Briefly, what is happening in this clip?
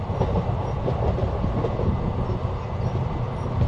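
West Coast Express passenger coach running at speed, heard from its open door: a steady rumble of wheels on rail with clicks over the rail joints.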